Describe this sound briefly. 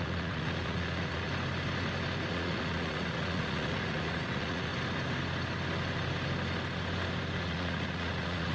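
A heavy engine idling steadily, a low, even hum with no revving.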